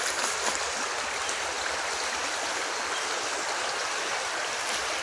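Shallow river flowing over gravel and cobbles, a steady rushing.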